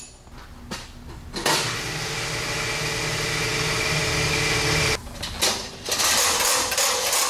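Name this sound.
air wrench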